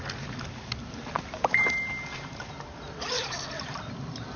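Lake water splashing and sloshing as a wet carp sling holding a fish is lowered into the shallows and moved about. There are a few sharp knocks, and a short high steady tone about two seconds in.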